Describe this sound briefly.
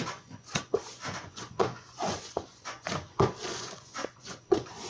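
Hands kneading and knocking back a risen, oil-enriched dough in a plastic basin.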